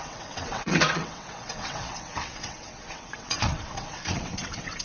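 Tempeh deep-frying in a wok, a faint sizzle of the oil, with several light clinks and taps of a wire spider strainer against the wok and a metal steamer basket as the pieces are lifted out.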